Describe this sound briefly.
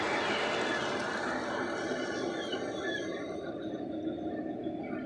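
O-scale model train running along its track, a steady rumble that slowly fades.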